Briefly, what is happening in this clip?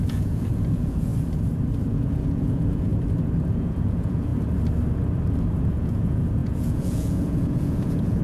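Car driving on a snowy road, heard from inside the cabin: a steady rumble of engine and tyres. A few brief ticks break in now and then.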